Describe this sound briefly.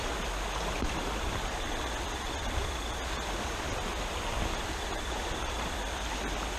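Steady rush of flowing river water, with a few faint knocks scattered through it.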